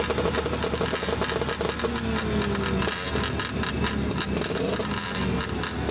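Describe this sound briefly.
Crash-car race car engines running at idle.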